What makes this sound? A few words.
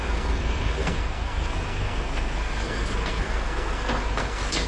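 vehicle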